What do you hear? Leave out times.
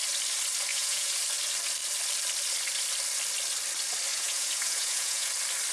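Chunks of venison going into hot oil in a large frying pan and sizzling steadily as they sear.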